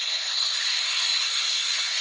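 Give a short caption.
Handheld drill spinning a wire wheel brush against the alloy wheel's centre bore, scrubbing out corrosion: a steady high whine with scraping.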